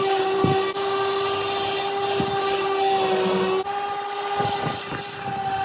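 Random orbital sander running with a steady whine while sanding the edge of a cured epoxy resin and wood block, the pitch dipping slightly under load partway through. It switches off abruptly near the end.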